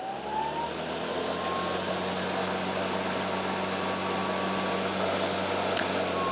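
Greenworks Pro 80V brushless electric lawn mower running free with no grass to cut: the blade motor winds up with a rising whine, runs steadily with a low hum and the rush of the spinning blade, and starts to wind down at the very end as the bail is let go. A single sharp click about five and a half seconds in. Pretty quiet for a lawnmower.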